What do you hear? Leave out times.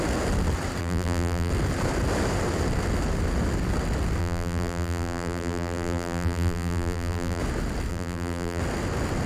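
Honda Rebel motorcycle running steadily at road speed, its low engine rumble mixed with heavy wind rush on the microphone and road noise.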